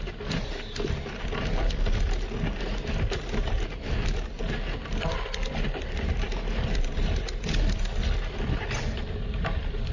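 Road bike riding on a rough asphalt lane: steady tyre and wind noise with a low rumble, and scattered sharp clicks and rattles from the bike, the loudest about five and seven and a half seconds in.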